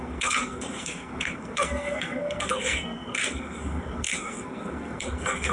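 Small scissors snipping through folded notebook paper: a series of short, faint snips, about one a second.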